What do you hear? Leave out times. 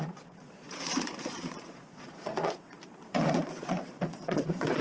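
Plastic drink bottles and jugs in plastic bags crinkling and knocking as they are handled, in irregular bursts.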